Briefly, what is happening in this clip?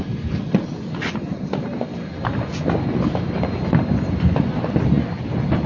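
Fireworks going off all over a city at once: a continuous rumble of overlapping distant bangs and pops.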